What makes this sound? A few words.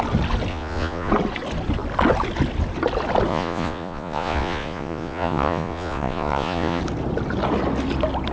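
kayak paddle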